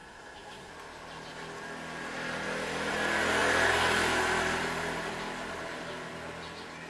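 A small motor scooter drives past close by. Its engine sound builds for about four seconds, peaks as it passes, then slowly fades away.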